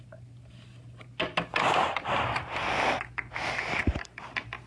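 Handling noise from small plastic toys being picked up and moved: a sharp click, then rustling and scraping, ending with a low thump.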